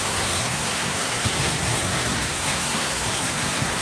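Heavy rain pouring steadily onto a concrete yard, an even, unbroken wash of sound.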